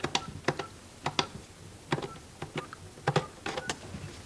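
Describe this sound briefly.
Number keys pressed one after another on a desk telephone's keypad as a phone number is dialed.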